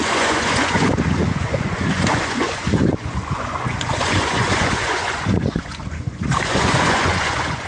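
Small lake waves sloshing against the shore in uneven surges, with wind buffeting the microphone.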